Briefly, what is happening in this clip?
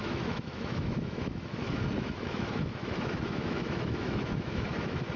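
Longtail boat's engine running steadily.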